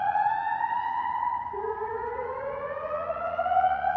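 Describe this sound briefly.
Fire alarm speakers, System Sensor SPSR speaker strobes on a Notifier NFS2-3030 system, sounding the whoop evacuation tone.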